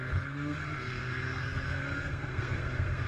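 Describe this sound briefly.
Yamaha Blaster 200 quad's two-stroke single-cylinder engine under way. The engine pitch climbs and falls as the rider shifts and eases off.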